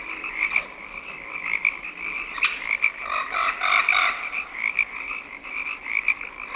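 Dense chorus of calling animals, a steady rapid pulsing with fainter high steady tones above it, and a few sharp clicks, one about two and a half seconds in and one near the end.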